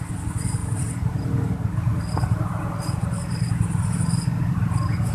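Insects chirping in the surrounding vegetation: a high, buzzing trill that comes and goes in stretches of about a second, with short, higher chirps repeating between, over a steady low rumble.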